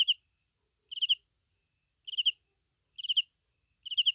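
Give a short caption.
An insect chirping.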